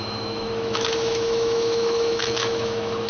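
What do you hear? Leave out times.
Bissell upright vacuum cleaner running on carpet with a steady motor hum while it sucks up fluffy stuffing and small crunchy debris. The debris crackles and clicks as it goes up the nozzle.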